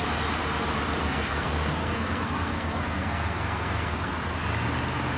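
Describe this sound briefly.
Steady hum of vehicle engines running, with a constant wash of street traffic noise.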